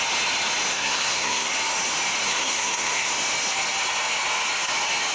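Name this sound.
circular saw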